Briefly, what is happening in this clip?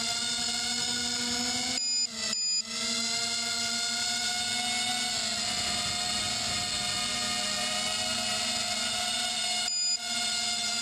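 Four 1806 2400Kv brushless motors and propellers of an FPV250 quadcopter, heard from its onboard camera: a loud buzzing whine in several tones that rises and falls with the throttle. It drops out briefly several times where the throttle is cut.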